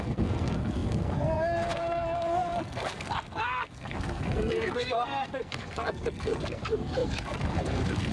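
Men's excited shouts: one long held call about a second in, then shorter whoops, over a steady low rumble of wind on the microphone.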